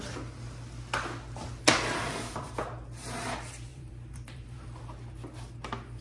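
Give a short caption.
Cork wallpaper being worked against the wall by hand.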